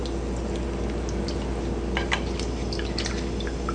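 A pot of blanching water just loaded with sliced potatoes, giving faint scattered ticks and pops of bubbling as it works back toward the boil, over a steady low hum.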